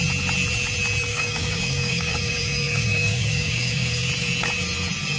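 Electric drill's keyed chuck turned by hand to seat and tighten a drill bit: small metal clicks and rattles, with one sharper click about four and a half seconds in, over a steady low hum and hiss.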